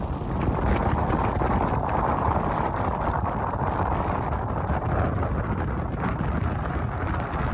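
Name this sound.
wind and traffic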